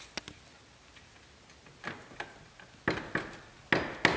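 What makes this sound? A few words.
hose cutter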